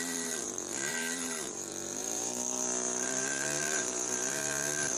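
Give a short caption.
Pneumatic carving hammer driving a steel chisel into marble: a rapid, steady buzzing chatter that starts suddenly and repeatedly wavers up and down in pitch, with a steady high hiss above it.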